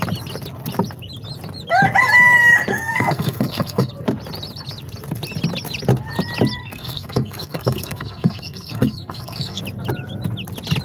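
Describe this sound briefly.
Baby chicks peeping, in short high calls that bend in pitch.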